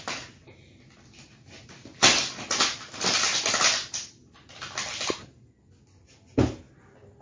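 Plastic toys and packaging being handled on a bed: bursts of rustling and clattering, then a single sharp thump near the end.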